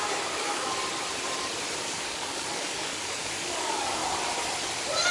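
Steady rushing background hiss, with a high voice briefly calling out near the end.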